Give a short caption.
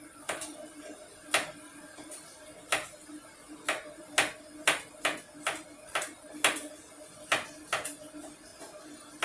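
Kitchen knife chopping vegetables on a plastic cutting board.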